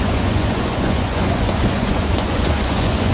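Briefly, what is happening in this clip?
Steady rain falling, a continuous hiss with scattered ticks of individual drops.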